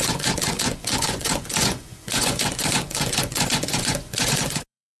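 Typewriter typing: a quick run of key strikes, about six a second, with a brief pause near the middle, stopping suddenly about four and a half seconds in.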